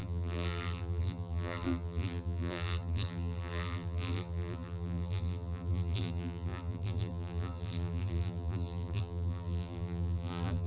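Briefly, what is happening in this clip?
A mouthful of raw cornstarch being chewed.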